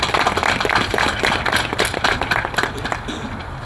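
Audience applauding, a run of quick irregular claps that dies away near the end.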